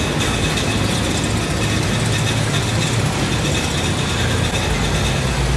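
A steady low rumble of an idling engine, with two faint, thin, steady high tones above it.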